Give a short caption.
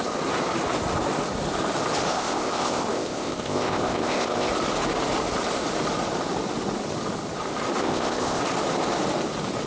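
Skis hissing and scraping steadily over snow, with wind buffeting the microphone and the sound swelling and easing as the skier moves.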